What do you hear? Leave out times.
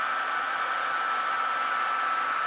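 Handheld hair dryer blowing steadily, its air noise carrying a steady high whine.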